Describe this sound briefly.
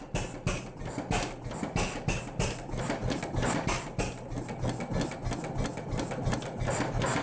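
Cérès M1K series 2 stationary engine from about 1924, a 6 hp vertical single-cylinder, running with a rapid, regular mechanical clatter over a steady low hum.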